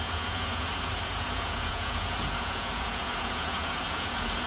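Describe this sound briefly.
Hand-held power drill with a twist bit boring out a hole in a steel bracket clamped in a bench vise, enlarging it for bigger bolts. It runs steadily in three long stretches with two short pauses between them, and a sharp knock comes just before each of the first two stops.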